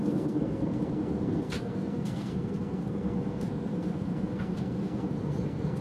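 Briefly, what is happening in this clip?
Airliner engines and cabin rumble heard from inside the cabin while taxiing: a steady low drone with a few light clicks or rattles.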